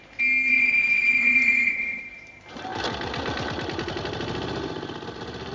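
A caver's whistle blown in one long, shrill blast of about a second and a half, a signal for cave divers who might be in passages beyond. From about three seconds in, an air compressor for filling divers' air cylinders runs with a rapid, even beat.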